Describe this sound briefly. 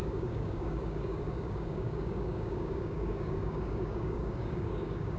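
Steady engine and airflow noise inside the cabin of an Airbus A220-300 climbing out, from a seat beside its Pratt & Whitney PW1500G geared turbofan: a deep rumble under a steady hum, unchanging throughout.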